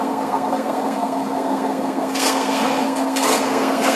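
Marker writing on a whiteboard, with short scratchy strokes about two and a half and three and a half seconds in, over a steady low hum.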